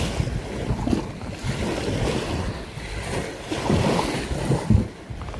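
Small shore waves washing and breaking around a kayak's hull as it runs up onto the beach, with wind buffeting the microphone in a few low gusts.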